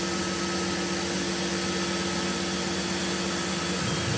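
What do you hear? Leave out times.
CNC milling machine spindle running, with a ball end mill cutting a scrap aluminium plate. A steady hum sits over a constant hiss of mist coolant sprayed at the cut, and the hum shifts slightly a few times as the toolpath changes direction.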